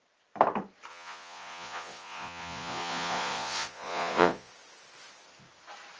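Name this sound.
hammer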